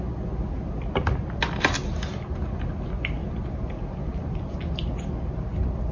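A person drinking from a plastic soda bottle and lowering it: a few faint clicks and mouth sounds about one to two seconds in, then a few fainter scattered clicks over a low steady room hum.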